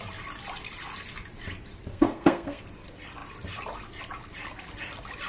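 Milk pouring in a thin stream into a metal kadhai of butter-and-flour sauce while a spatula stirs it, with a steady liquid trickle and slosh. A couple of louder clacks come a little over two seconds in.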